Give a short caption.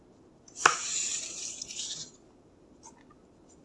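Pentel Graphgear 1000 mechanical pencil scratching on drawing paper in short strokes, several times.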